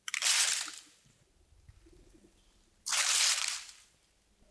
Sound effects > Natural elements and explosions
brushing leaves with foot
Brushing leaves using foot
leaves, forest, brushing